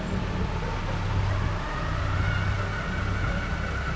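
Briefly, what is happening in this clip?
Steady city street traffic: cars and motorbikes running past, with a constant low engine rumble.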